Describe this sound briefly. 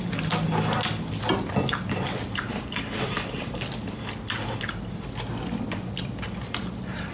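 A person chewing and biting mouthfuls of chicken adobo and rice, heard close up as soft, scattered clicks and smacks, a few of them sharper than the rest.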